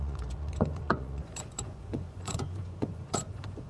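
Screwdriver tightening hose-clamp screws on rubber heater hoses: irregular sharp metallic clicks and ticks, a few a second. A low steady hum sits under the first second or so.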